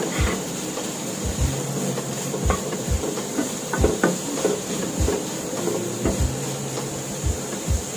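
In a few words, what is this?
stir-frying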